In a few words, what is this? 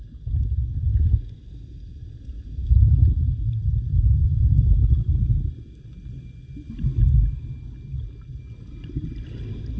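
underwater noise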